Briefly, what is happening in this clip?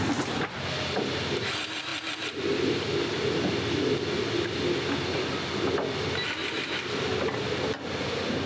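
Cordless battery-powered grease gun running in several bursts, its motor-driven pump pulsing fast and evenly as it pushes grease into the grease fittings.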